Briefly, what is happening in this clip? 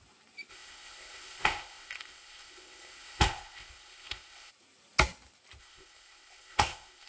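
Small axe chopping into a log to hollow it out into a trough.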